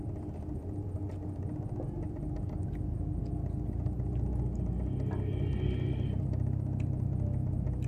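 A low, steady engine rumble, growing a little louder about halfway through.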